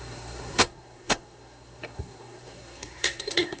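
Glass jars and their lids being handled on a table: two sharp knocks about a second in, a lighter tap at about two seconds, and a few small clicks near the end.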